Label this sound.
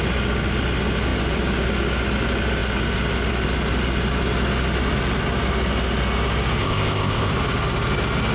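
truck engine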